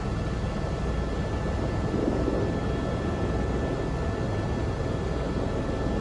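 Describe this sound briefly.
Helicopter turbine engine and main rotor heard from inside the cockpit as it taxis across the ramp: a steady high whine over the deep beat of the rotor.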